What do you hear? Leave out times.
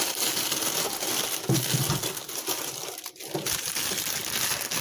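Clear plastic packaging bag crinkling and rustling as it is handled.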